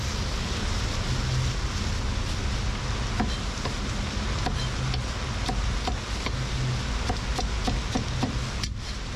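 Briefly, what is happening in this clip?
A heavy cleaver chopping quickly on a thick round wooden chopping block, rapid knocks in runs with short pauses, over a steady low background noise.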